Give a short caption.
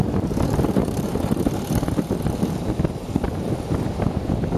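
Steady engine and road noise of a moving car heard from inside its cabin.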